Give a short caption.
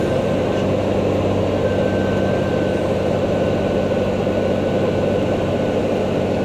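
Cirrus single-engine piston aircraft's engine and propeller droning steadily, heard from inside the cabin on the landing approach. A faint thin high tone comes and goes over it.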